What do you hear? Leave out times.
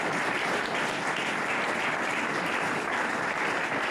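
Audience applauding: many people clapping together, a steady, loud patter with no break.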